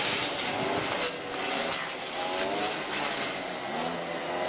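Steady high-pitched hiss of outdoor forest ambience, with faint low tones coming and going and a couple of short clicks.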